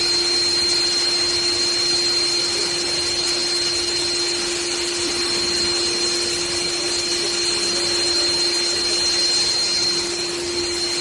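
Vacuum cleaner of a SpaceVac high-level cleaning system running steadily, drawing air through the nozzle on its carbon-fibre pole at a ceiling vent grille, with a steady low hum and a high whine.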